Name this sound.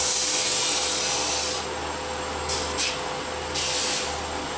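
disc sander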